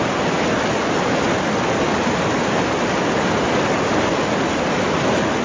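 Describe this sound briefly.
Ocoee River whitewater rapid rushing, a loud, steady wash of churning water.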